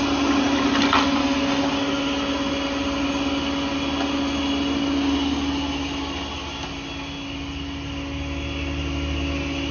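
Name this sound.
robot vacuum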